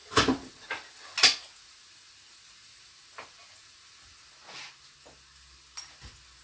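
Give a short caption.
Food sizzling in a frying pan.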